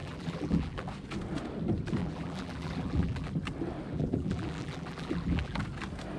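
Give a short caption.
Rowing boat under way: oars working the water in a steady stroke rhythm.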